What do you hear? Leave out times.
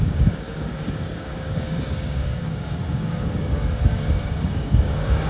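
Jeep Wrangler engine pulling up a rutted dirt trail.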